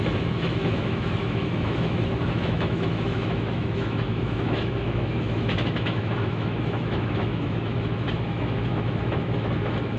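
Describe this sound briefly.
Diesel locomotive running steadily along the track, heard from aboard the locomotive: a constant low engine drone with wheels clicking over rail joints.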